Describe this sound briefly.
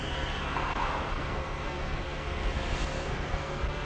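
Motorbike engine running steadily while riding, with road and wind noise around it.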